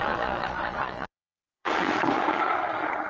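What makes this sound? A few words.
background noise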